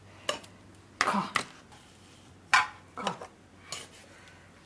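Kitchen clatter of chopsticks, utensils and pans while food is packed into a lunch box, with one sharp clack near the middle. Among the clatter are a few short voice-like sounds that fall in pitch, over a faint steady hum.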